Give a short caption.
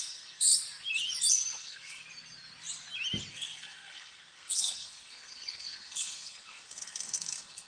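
Birds chirping, with a few sharp knocks and clunks as a camper trailer is unlatched and opened.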